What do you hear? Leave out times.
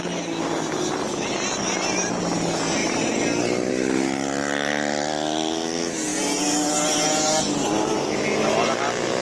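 Several 150 cc race motorcycles, a mix of two-strokes and four-strokes, running hard through a tight corner. Their engines overlap, each one's pitch falling as it slows into the turn and rising as it accelerates out.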